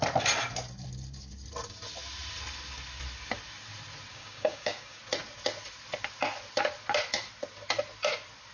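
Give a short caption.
A spoon clicking and knocking against a nonstick pot as butter and chopped onions go into hot oil and are stirred.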